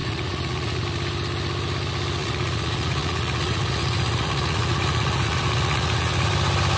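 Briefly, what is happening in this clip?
Two-wheel walking tractor's single-cylinder diesel engine running steadily as it tills a flooded paddy field.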